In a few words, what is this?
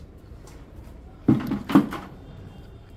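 knock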